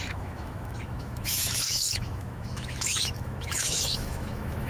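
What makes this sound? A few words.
starling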